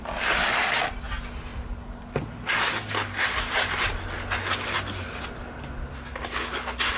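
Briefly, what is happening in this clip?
A drone battery being unpacked from its packaging: irregular rustling, scraping and tearing.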